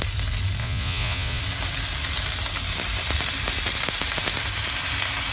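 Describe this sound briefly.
Cubes of marbled beef searing on a hot flat-top griddle: a steady sizzle full of small crackles and pops.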